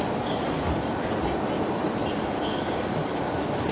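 Steady outdoor night ambience: a constant high-pitched whine over a low background hiss, with a few faint high clicks near the end.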